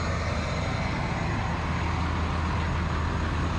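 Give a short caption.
Heavy diesel truck engine idling steadily, a deep even hum under a broad rushing noise.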